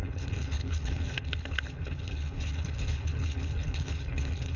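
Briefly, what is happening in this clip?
Steady low rumble of wind buffeting and road noise on a handlebar-mounted GoPro Hero while a bicycle rides along a tarmac road.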